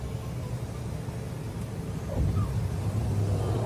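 Light passenger plane's engine and propeller drone heard inside the cabin, a steady low hum that grows louder about two and a half seconds in.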